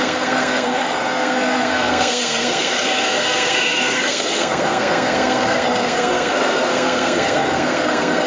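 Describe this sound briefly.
Forestry harvester at work: the machine's engine and hydraulics running steadily while the harvester head feeds and delimbs spruce logs.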